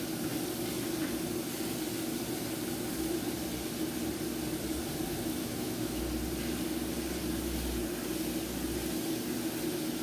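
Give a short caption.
Steady hum of a kitchen range hood extractor fan over an even hiss of food frying in a wok on a gas burner.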